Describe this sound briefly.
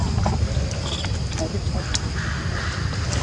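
Macaques moving and foraging among fruit peels: scattered small clicks and rustles with a few brief, soft calls, over a steady high background tone and low rumble.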